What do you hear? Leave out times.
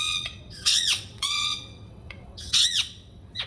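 Rose-ringed parakeet (Indian ringneck) calls.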